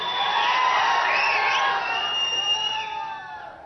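Large audience cheering with high whistles, dying away in the last second.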